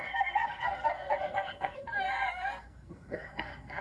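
A man laughing hard in high, wavering bursts, easing off near the end.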